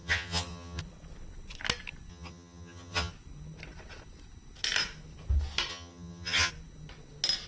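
Irregular clicks and knocks of hands handling an RC car's plastic chassis and metal drive parts while working a part loose from the motor mount, with a few sharper knocks among them.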